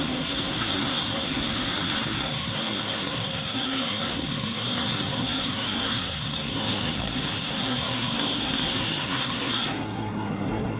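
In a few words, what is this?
welder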